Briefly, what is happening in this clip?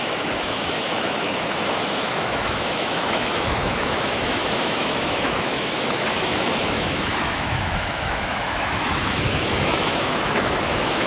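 Steady rushing of wind, with gusts buffeting the microphone in an uneven low rumble.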